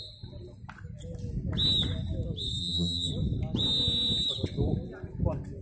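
A whistle blown in four blasts: a brief one at the start, then three more about one and a half to four and a half seconds in, the last two held about a second each, all on one high steady pitch. Low crowd chatter runs underneath.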